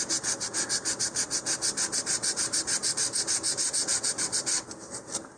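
Sanding block rubbed in quick back-and-forth strokes, about six a second, over the edge of a wooden model-rocket fin to taper it toward a knife edge. The strokes stop about four and a half seconds in.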